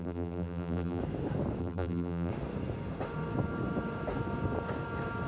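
Train running at speed, heard from an open carriage window: a steady rumble and wind rush, with the wheels clacking over rail joints about every half second. A little past halfway, a steady high tone of several pitches joins in.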